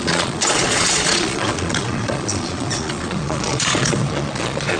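Small plastic building bricks clicking and rattling as loose pieces are sorted through by hand: scattered light taps, with sharper clicks about half a second in and near four seconds.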